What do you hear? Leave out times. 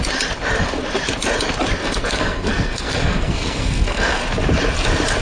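Mountain bike being ridden fast over a dirt trail: tyres rolling on dirt and gravel, with steady rattling and sharp knocks from the bike over bumps, and wind on the microphone.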